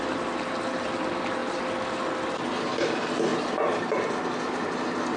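Chicken pieces in green marinade sizzling steadily in a frying pan, with a faint steady hum for the first half. About three seconds in, a steel lid is set on the pan with four quick clinks.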